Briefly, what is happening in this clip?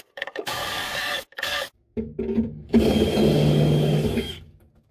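Cordless drill running in four short bursts with pauses between, the last one the longest, as it bores the anchor-bolt hole for a three-point seat belt in the upper rear corner of the truck cab.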